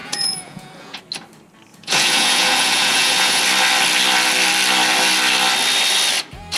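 Cordless battery ratchet running a socket on an extension: one long steady motor whine of about four seconds, then two short runs.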